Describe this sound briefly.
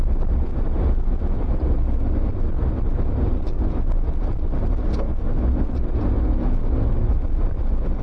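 Car driving on a snow-covered track: a steady low engine and road drone, with wind buffeting the microphone and a few faint knocks.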